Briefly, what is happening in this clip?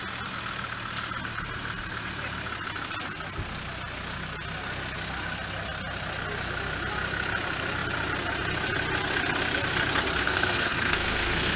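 Land Rover Defender 4x4's engine running as it crawls along an overgrown dirt track.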